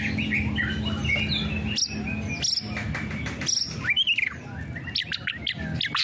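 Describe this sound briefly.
White-rumped shama singing: dense runs of rapid sweeping whistled notes mixed with harsh squawking chatter (the 'kretekan'), in loud bursts with short pauses between them.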